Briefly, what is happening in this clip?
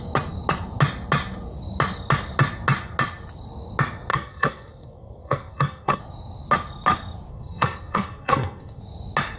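Hatchet hewing a dry, knotty Osage orange axe-handle blank: sharp chopping whacks in quick runs of two to four.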